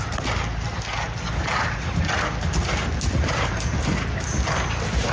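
Hoofbeats of a ridden horse moving out on soft arena footing: a steady run of dull thuds, roughly two a second, over a low rumble.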